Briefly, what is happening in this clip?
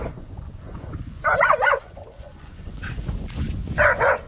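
A German shepherd dog barking in a series of short bursts.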